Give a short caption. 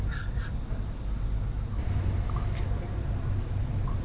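Crickets chirping in a steady, evenly repeating rhythm over a continuous low rumble, with a few faint scattered sounds.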